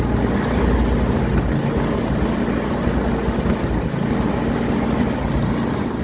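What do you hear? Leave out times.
Two-stage snowblower's small gasoline engine running loudly just after being started.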